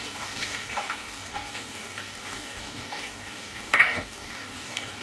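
Chicken browning in a frying pan: a steady sizzle with small clicks of the pan and utensils. About four seconds in, a metal pot lid clinks with a short ring as it is set on the pot.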